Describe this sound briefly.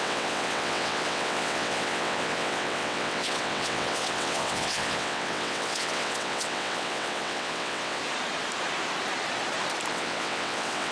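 Steady rushing noise of ocean surf and wind, with a few faint clicks scattered through it.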